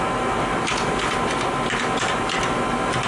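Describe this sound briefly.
Typing on a Cherry MX Board 3.0S RGB mechanical keyboard with Cherry MX Brown switches: bursts of rapid key clacks with lighter pauses between them.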